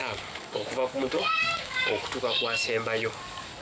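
Speech only: people talking, with children's voices among them.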